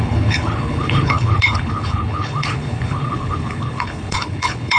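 Metal spoon stirring a wet sauce in a porcelain plate, clinking and scraping against the china. There is a scattering of sharp clinks, and three of the loudest come close together near the end.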